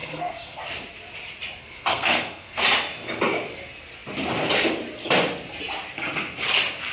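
Steel shovel scraping and knocking on a concrete floor while mixing sand and cement for tile mortar: about half a dozen rough scrapes, irregularly spaced, starting about one and a half seconds in.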